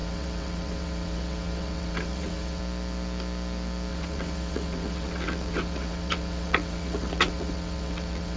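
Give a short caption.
Steady electrical mains hum with scattered faint clicks and taps of a screwdriver and small screws as the screws are driven into RAM water blocks.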